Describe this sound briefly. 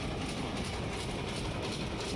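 Darjeeling Himalayan Railway steam toy train running along the track: a loud, steady rumble and rattle of the train with some clickety-clack.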